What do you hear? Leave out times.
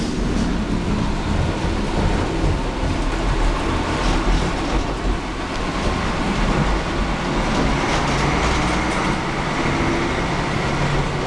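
Fiat 418 AC city bus under way, heard from inside the passenger cabin: its diesel engine runs with the note rising and falling as the revs change. Road noise and short rattles and clicks come from the bodywork throughout.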